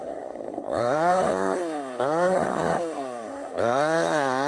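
A 25cc two-stroke top-handle chainsaw, a Zenoah/Redmax G2500 clone, revving. Three times its revs fall away and climb back to full speed as the throttle is let off and opened again. Then the pitch sags twice and recovers as the chain bites into the log, and it carries on at high revs.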